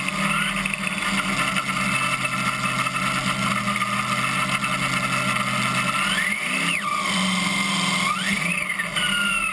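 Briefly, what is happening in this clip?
Supercharged V8 of a pulling tractor with open zoomie headers, idling steadily and loudly.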